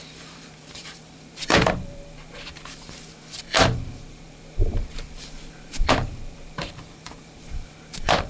Sound effects > Human sounds and actions
A hat or a piece of fabric tossed on an empty table top.